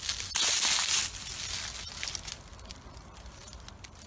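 Rustling and crackling of dry leaves and twigs: one loud burst about half a second in, lasting under a second, then a few faint crackles and quiet rustle.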